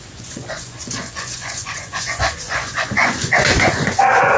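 Young puppies play-wrestling: faint scuffles and small clicks, growing louder, with a short puppy vocal sound about four seconds in.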